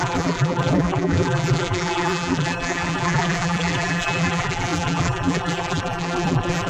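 A bus's engine running steadily while the bus drives along, with road and wind noise through its open windows, heard from inside the passenger cabin.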